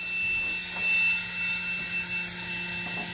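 A multimeter's continuity buzzer sounds a steady high tone, showing that the normally closed boost-cut pressure switch is still closed, over a steady hiss of compressed air leaking from the boost leak tester.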